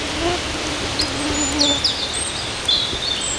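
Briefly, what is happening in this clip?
Forest ambience.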